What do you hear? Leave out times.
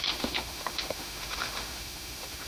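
A dog's paws and claws on a wooden wobble board: quick, irregular clicks and taps as she shifts her weight and the board rocks.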